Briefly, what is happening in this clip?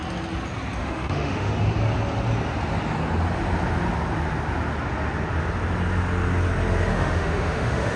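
City street traffic: cars driving by, with steady low engine rumble and tyre noise. The sound changes abruptly a few times.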